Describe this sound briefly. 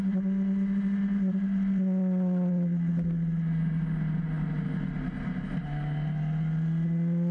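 Motorcycle engine droning at highway cruise, its pitch rising and falling a little with the throttle, over a steady rush of wind and road noise.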